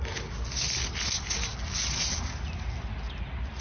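A gloved thumb rubbing dirt off the top of a small dug-up metal plaque, a quick series of faint scratchy rubs that stops about two and a half seconds in.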